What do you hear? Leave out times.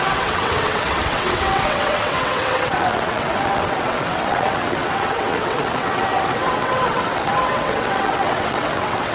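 Steady heavy rain falling on stone and pavement, with faint voices of people in the background.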